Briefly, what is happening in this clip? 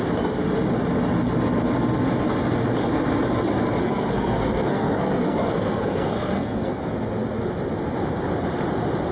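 Railway passenger coaches rolling slowly past, wheels clicking over the rail joints.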